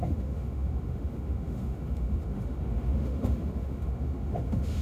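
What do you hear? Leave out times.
Ford Crown Victoria's V8 engine and tyres heard from inside the cabin: quiet while stopped.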